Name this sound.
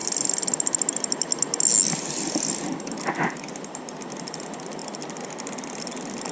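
fishing reel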